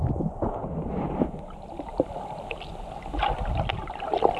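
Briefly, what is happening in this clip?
Muffled water sloshing and gurgling, heard through an action camera underwater in shallow sea.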